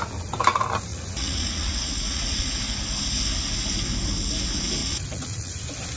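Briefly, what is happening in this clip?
Pumpkin slices sizzling as they go into a hot wok of frying meat.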